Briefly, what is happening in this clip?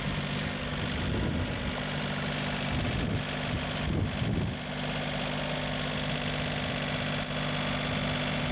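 John Deere 3520 compact tractor's three-cylinder diesel engine running steadily as the tractor drives and digs with its front loader.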